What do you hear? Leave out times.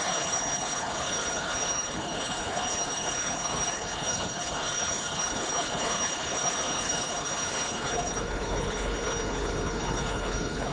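Scania R730 V8 tanker lorry running.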